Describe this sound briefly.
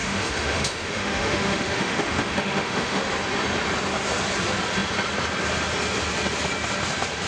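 Freight train cars rolling past close by: steel wheels rumbling and clacking over the rail joints, with a thin high squeal running over it.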